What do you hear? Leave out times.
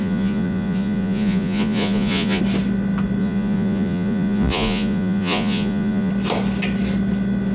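Kitchen knife dicing a frozen red bell pepper on a plastic cutting board: scattered, irregular taps of the blade against the board, over a steady low hum.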